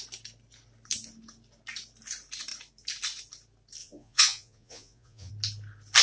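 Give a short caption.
Crisp fried papad crackling and crunching as it is bitten and chewed.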